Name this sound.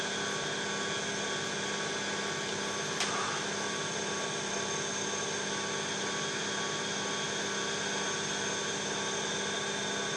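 hum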